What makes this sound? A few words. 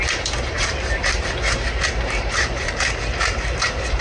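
spice shaker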